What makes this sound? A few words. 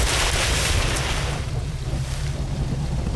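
rumble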